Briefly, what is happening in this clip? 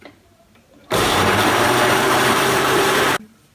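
A couple of loud clunks as the blender jar is seated on its motor base.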